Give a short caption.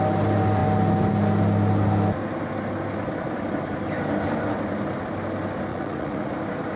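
Heavy diesel engines running. First a truck engine hums steadily.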